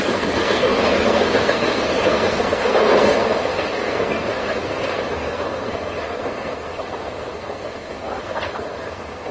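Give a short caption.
A long container freight train hauled by a JR Freight EF210 electric locomotive passing at speed.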